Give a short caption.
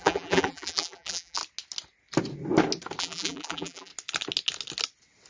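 Crinkling and tearing of plastic packaging film being cut with scissors and pulled off a clear plastic storage case.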